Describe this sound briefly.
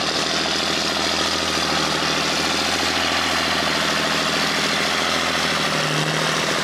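John Deere 8100 tractor's six-cylinder diesel engine running steadily while pushing grass silage.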